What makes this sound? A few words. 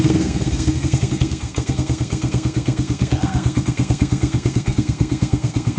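motorcycle engine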